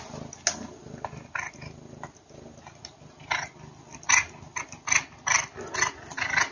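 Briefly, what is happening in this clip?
Domestic tabby cat biting and chewing a slice of lunch meat held in a hand.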